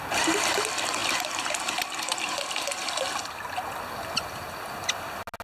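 Water splashing and lapping around a small Lego Technic remote-control boat built from plastic bottles, with a quick run of sharp splashy ticks for about three seconds, then a quieter steady wash with a few last drips.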